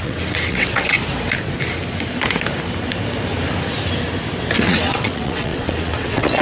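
Scattered light clicks and knocks of hands handling an inkjet printer's plastic casing, with a short scrape about four and a half seconds in.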